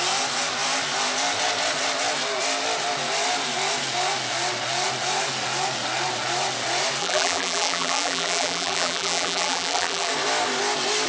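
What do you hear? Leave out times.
Big-block V8 engines of mega mud trucks revving hard at high rpm, the engine note wavering up and down.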